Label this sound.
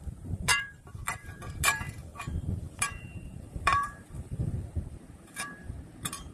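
clinking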